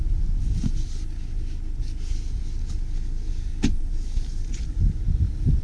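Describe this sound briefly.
Clacks and knocks of a Ford S-MAX's folding rear seats being handled.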